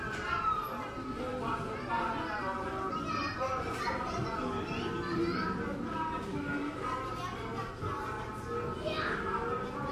pendant le tournage de Signature
St Denis, Reunion, 8 August 2010